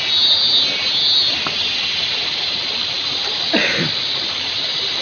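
Shallow river running over stones and logs, a steady rushing hiss. A short voice sound, falling in pitch, about three and a half seconds in.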